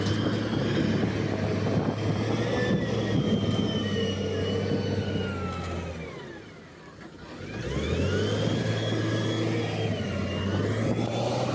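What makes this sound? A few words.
diesel engine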